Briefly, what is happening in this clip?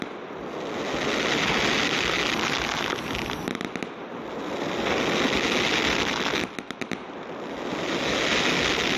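Fireworks finale.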